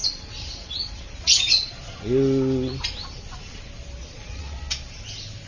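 Caged songbirds chirping in short, high calls, loudest in a quick cluster about one and a half seconds in. A brief low, steady voice-like hum comes about halfway through.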